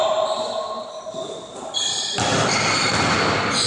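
Basketball bouncing on a hardwood gym floor, echoing in the large hall, with a sharp impact about two and a half seconds in.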